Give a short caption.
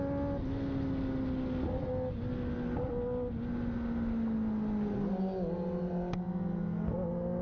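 Kawasaki ZX-10R's inline-four engine pulling hard at speed, heard from the rider's seat.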